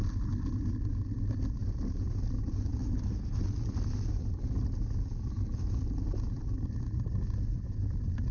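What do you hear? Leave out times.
Steady, loud low rumble of wind buffeting and ride vibration on a bike-mounted camera, with tyre noise as a cyclocross bike rolls over leaf-covered grass.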